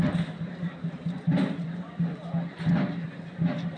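Slow, evenly spaced drum beats of a procession, about one every second and a half, over a steady low hum and crowd voices.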